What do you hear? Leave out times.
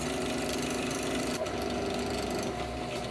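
WEN 4208 benchtop drill press running steadily with a 7/32-inch cobalt bit cutting into the metal case of a lower ball joint, widening the hole to tap-drill size for a 1/4-28 grease fitting.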